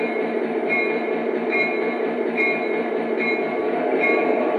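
Sound system of a 3rd Rail O-scale Krauss-Maffei ML-4000 diesel-hydraulic model locomotive playing its diesel engine sound as the locomotive moves off. A bell sound rings about once a second over the engine.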